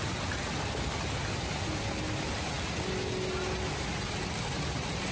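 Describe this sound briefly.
Steady rushing noise of a large indoor waterfall's falling water, with faint distant voices underneath.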